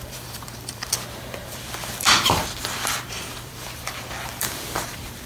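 Knit hoodie fabric being handled and turned over on a cutting mat: short rustles and light knocks, the loudest about two seconds in.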